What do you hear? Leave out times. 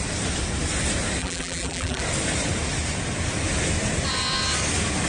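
Freight train being shunted.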